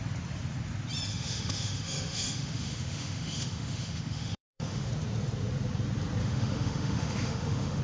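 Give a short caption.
Steady low outdoor rumble.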